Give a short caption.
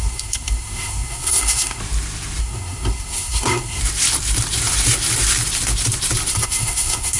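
Small objects being handled at close range: scattered clicks and taps.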